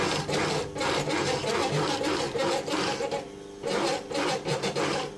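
Industrial post-bed sewing machine stitching through a layered upholstery panel, running in a fast, even rhythm of needle strokes. It stops for a moment just past halfway, then runs again for about a second and a half.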